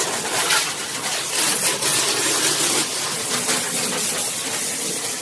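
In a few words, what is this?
pressure washer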